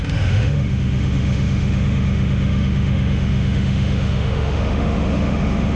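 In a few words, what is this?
diesel engine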